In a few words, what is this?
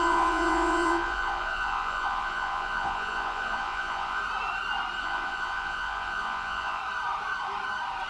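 siren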